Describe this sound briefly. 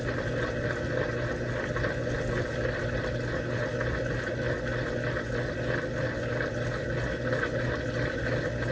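Electrolux LM13Q top-load washing machine spinning its tub at speed.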